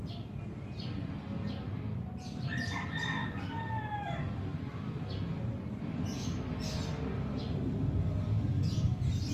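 Two cats chewing and lapping sardines in sauce from a plastic tub, a run of short wet clicks and smacks. About two and a half seconds in, a pitched call lasting about two seconds, falling in pitch at its end, sounds in the background.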